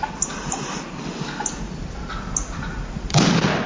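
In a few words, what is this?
shotgun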